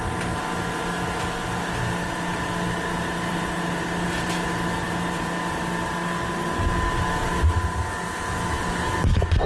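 A steady mechanical hum holding several fixed tones, like a fan or air-conditioning unit running. A few low thumps come in near the end.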